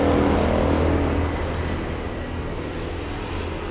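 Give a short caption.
Road traffic passing the open-fronted eatery.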